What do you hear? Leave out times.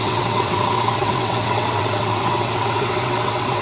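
JCB backhoe loader's diesel engine running steadily while the backhoe arm digs a trench.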